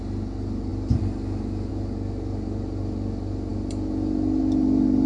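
Steady mechanical hum with a lampworking bench torch burning, and a sharp click about a second in. The hum grows louder in the second half.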